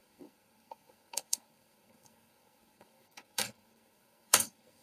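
Scattered sharp clicks from a computer mouse, about seven in all and irregularly spaced, the two loudest about a second apart in the second half.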